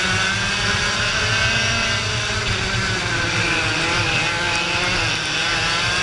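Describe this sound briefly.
IAME Leopard 125cc two-stroke kart engine heard on board among a pack of karts.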